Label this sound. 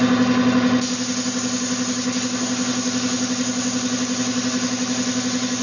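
spray gun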